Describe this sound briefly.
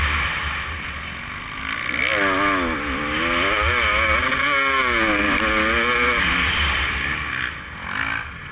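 Motocross dirt bike engine revving hard and dropping back again and again as the rider opens and closes the throttle and shifts through the gears, recorded on the bike with constant wind rush.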